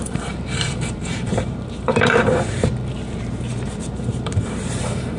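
Hand tossing sliced cucumber kimchi vegetables in a stainless steel mixing bowl: soft wet rustling with small scattered clicks against the metal, and one louder knock about two seconds in.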